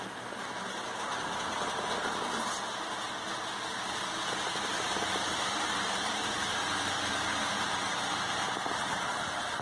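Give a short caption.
HO-scale model train running on its track: a steady mechanical whir of the motor and wheels.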